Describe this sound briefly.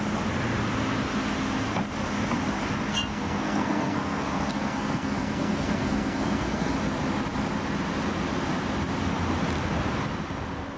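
Daewoo Solar 255LC-V crawler excavator's diesel engine running steadily under working load while it swings and dumps its bucket of soil.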